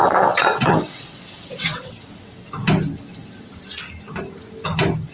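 A spoon scraping and knocking against a metal cooking pot in irregular strokes, stirring minced meat into the masala.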